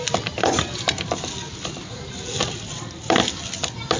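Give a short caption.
A potato masher working boiled potato filling in a steel pan.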